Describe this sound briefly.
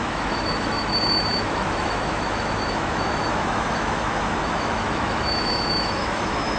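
Class 37 diesel-hauled test train pulling slowly out of a station: a steady rumble from the English Electric V12 engine and the train.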